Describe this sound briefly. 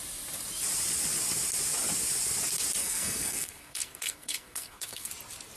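Wet clay being pressed, patted and smoothed by hand, with scattered soft taps and clicks and occasional bird chirps.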